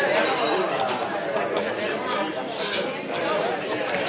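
A group of guests chatting all at once: a steady hubbub of overlapping conversation in which no single voice stands out.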